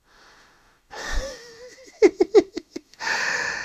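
A man laughing breathily: a short voiced laugh about a second in, a quick run of 'ha' pulses a little after two seconds, then a long wheezy exhale near the end.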